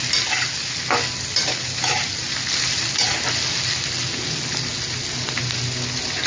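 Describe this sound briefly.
Sliced bell peppers and onions sizzling in hot oil in an aluminium kadhai, stirred with a metal spoon that scrapes and clicks against the pan at irregular moments.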